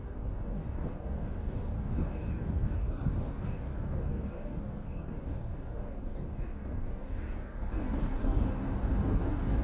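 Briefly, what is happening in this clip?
Car driving along a road: steady road and tyre noise with the engine underneath.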